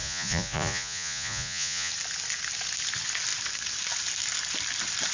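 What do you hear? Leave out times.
Ears of corn on the cob frying on a stovetop griddle: a steady sizzle, with a few knocks of a utensil against the corn or pan.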